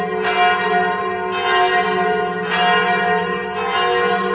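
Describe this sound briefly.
Swinging church bells pealing.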